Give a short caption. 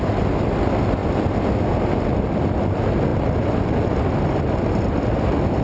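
Motorcycle riding at steady cruising speed: a continuous rush of wind on the bike-mounted action camera's microphone mixed with the engine and road noise.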